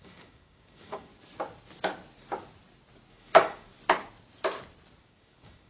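A cat's paws scraping at cat litter and its plastic litter box: about seven scratchy strokes roughly half a second apart, the last three louder.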